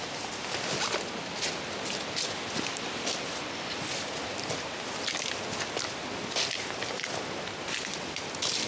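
Footsteps crunching through dry leaf litter and twigs on an overgrown path, with irregular crackles and snaps.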